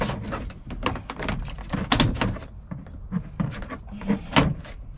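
Irregular knocks, clicks and rattles as a shore power inlet is pushed through a tight-fitting hole in a van's black interior trim panel, with its cord being worked through behind it.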